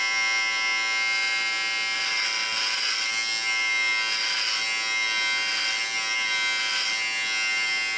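Electric hair clippers running with a steady buzz while cutting through hair, with rougher, louder spells as the blades bite into the hair.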